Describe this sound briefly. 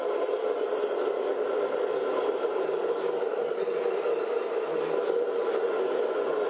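Radio-controlled model truck driving, a steady whir from its motor and gearing, heard close up from a camera riding along with it, with occasional light clicks.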